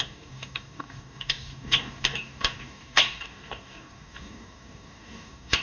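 Light metallic clicks and taps, irregularly spaced, as an Allen key is worked in the clamp screws of a folding clothesline's metal spreader-bar corner to tighten it.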